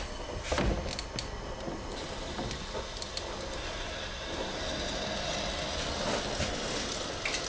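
Cooling water turned on at the tap for a still's Liebig condenser, running steadily through the hoses and out of the drain line into the sink, with a couple of knocks from handling the valve near the start. The hiss of the flow grows about halfway through as more water comes through.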